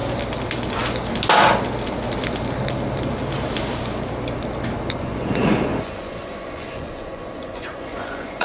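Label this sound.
household clatter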